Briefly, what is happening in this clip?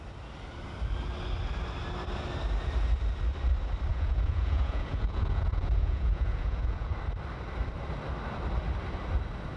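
Low rumble of wind on the microphone and passing road traffic.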